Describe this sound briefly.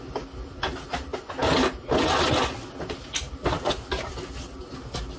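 Sewing machine stitching a zipper into leatherette in short runs.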